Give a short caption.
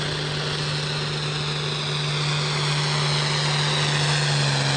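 John Deere farm tractor's diesel engine under full load pulling a weight-transfer sled: a steady, loud engine drone with a high whine that slowly falls in pitch.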